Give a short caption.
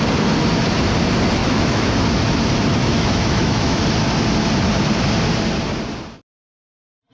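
Motorcycles riding at highway speed, with heavy wind rushing over the camera microphone and engine hum underneath that rises and falls gently in pitch.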